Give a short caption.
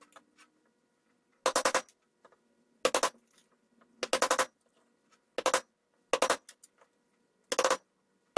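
Wooden mallet striking a wood chisel, chopping a mortise into a wooden board: sharp knocks, often two or three in quick succession.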